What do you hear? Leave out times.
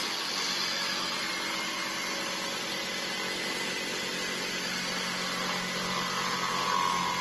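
Corded jigsaw running at full speed, its blade cutting through a sheet of plywood with a steady buzzing and rasping.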